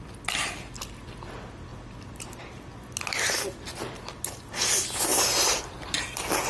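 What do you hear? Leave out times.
Close-miked eating: a mouthful of fried noodles and ketoprak being chewed, with sharp, loud crunches of a puffy kerupuk cracker being bitten and chewed.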